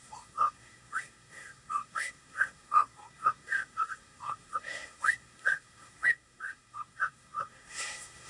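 A person whistling a string of short notes, two or three a second, many sliding up in pitch, with breathy puffs between them. It ends with a longer breathy rush.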